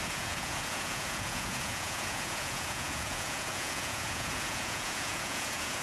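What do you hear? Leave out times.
Small whitecapped waves breaking on the Lake Ontario shore: a steady wash of surf with a low rumble that comes and goes.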